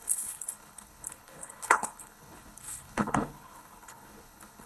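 A few scattered knocks and scrapes of a wooden spatula against a wide metal pan as dry vermicelli is poured into boiling water and stirred in. The sharpest knock comes about two seconds in, with a short cluster just after three seconds.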